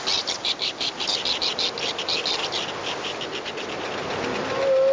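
Snow petrels chattering: a rapid series of high notes, about six a second, fading out after about three seconds. About four and a half seconds in, a drawn-out lower cry, the loudest sound, drops in pitch as it ends.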